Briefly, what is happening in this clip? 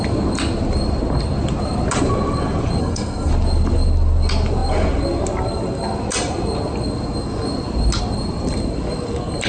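Wet mouth sounds of someone eating juicy ripe mango: lips smacking and sucking on the flesh.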